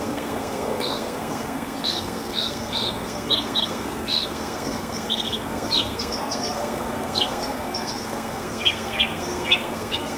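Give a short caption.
Small birds chirping, many short, quick calls in rapid runs, over a steady low hum and background noise.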